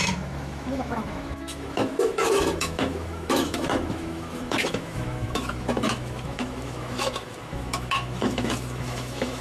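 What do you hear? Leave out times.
A metal ladle scraping and knocking against a big metal pot as a large batch of fried rice is stirred and tossed, giving irregular clinks and scrapes.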